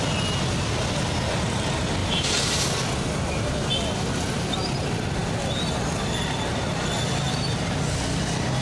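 Street traffic and crowd noise: a steady low rumble with voices in the background, and a short hiss about two and a half seconds in.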